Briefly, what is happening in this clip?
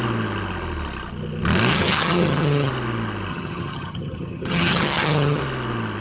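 Alfa Romeo Giulia Quadrifoglio's twin-turbo V6, breathing through a full decat Akrapovic titanium exhaust, revved hard while stationary.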